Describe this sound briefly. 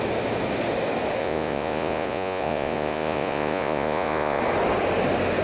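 Steady rushing of wind and passing road traffic, picked up by a helmet camera's microphone on a moving bicycle.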